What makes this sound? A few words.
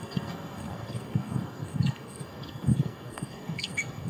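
bird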